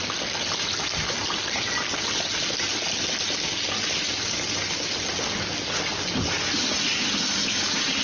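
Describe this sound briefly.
Chicken frying in hot oil in skillets, a steady sizzle.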